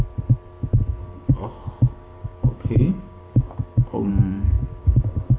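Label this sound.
clicks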